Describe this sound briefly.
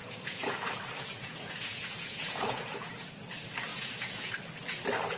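Water poured from a plastic scoop over a dog's wet coat while rinsing it, trickling and splashing onto a tiled floor, with about five louder splashes as scoopfuls land.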